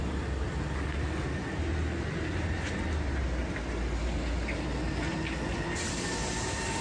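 Street traffic on a busy city avenue: a steady low rumble of passing car engines and tyres. A hiss comes in about five and a half seconds in and lasts just over a second.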